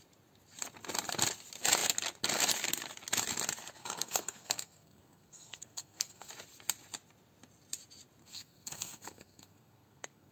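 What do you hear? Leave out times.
Thin paper till receipt rustling and tearing as a grafting knife's blade is pushed and dragged through it in a series of irregular strokes.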